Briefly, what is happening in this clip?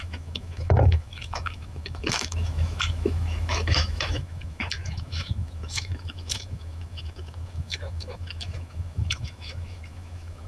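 Close-up eating sounds: chewing and crunching on crispy fried chicken, with many small sharp clicks of the mouth and utensils over a steady low hum.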